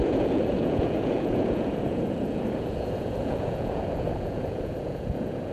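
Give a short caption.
A TaoTao CY150 scooter underway, its engine running under a steady rush of wind over the microphone.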